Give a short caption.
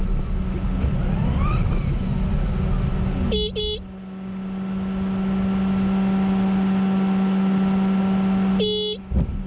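Electric RC car motor whining, rising and falling in pitch with the throttle, over steady tyre and road noise.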